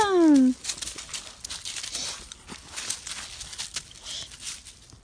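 Dry fallen leaves crunching and rustling underfoot, a quick scatter of crackles that thins out near the end.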